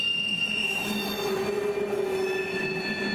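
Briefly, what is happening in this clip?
Freight train's boxcars and centerbeam flatcars rolling past at close range, a steady rumble of steel wheels on rail. High-pitched wheel squeals come and go several times.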